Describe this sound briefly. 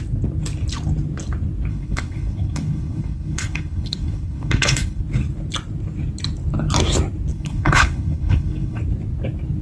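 A person chewing food, with scattered irregular clicks and scrapes of a plastic fork and knife against a plastic takeout tray. A faint low hum runs underneath.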